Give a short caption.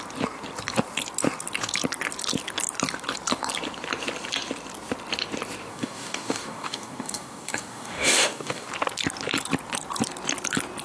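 Close-miked wet chewing of raw salmon sashimi.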